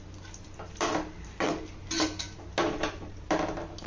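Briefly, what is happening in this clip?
A metal spoon knocking and scraping against a cooking pan as the gravy is stirred.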